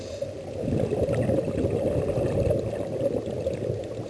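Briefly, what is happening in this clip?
Muffled underwater sound of scuba breathing on a regulator: a steady bubbling gurgle.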